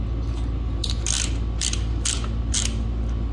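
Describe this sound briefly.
Ratchet wrench clicking in quick back-and-forth strokes as it tightens the cylinder head nuts on a Suzuki LT80's engine.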